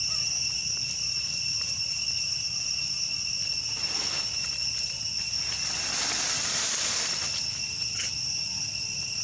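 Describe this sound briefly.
Steady insect chorus, an even high-pitched drone held at two pitches, over a low rumble. A few short bursts of noise rise over it along the way.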